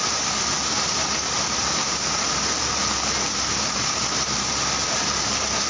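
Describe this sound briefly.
Heavy rain pouring steadily onto a flooded street, an even, unbroken hiss.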